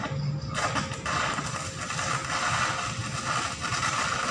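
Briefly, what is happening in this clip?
Stick welding on steel tubing.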